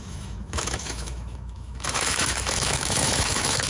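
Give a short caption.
Clear plastic bag crinkling as it is handled: a few faint rustles.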